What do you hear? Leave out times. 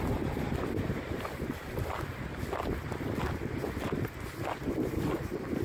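Wind buffeting the microphone, with frequent small rustles and crunches of steps through dry, dead grass.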